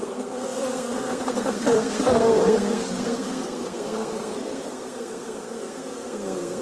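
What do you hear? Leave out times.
Honeybees buzzing in a dense swarm at the open package box, a steady hum with single bees droning close past and sliding in pitch.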